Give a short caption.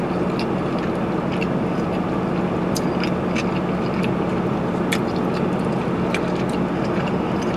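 Steady hum inside a car's cabin, with scattered faint clicks of someone chewing a bite of cheeseburger.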